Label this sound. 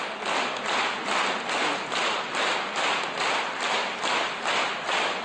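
audience applause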